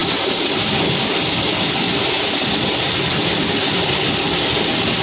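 Water running steadily out of the end of a garden hose into grass: an even rushing with no breaks.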